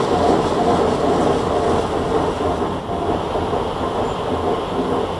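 Aquatus Prime combination car wash running its touchless programme: a steady rush of spraying water and machine noise that eases a little about halfway through.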